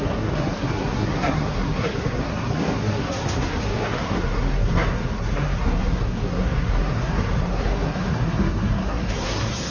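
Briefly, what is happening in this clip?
Steady machine hum and fan rush of a welding shop.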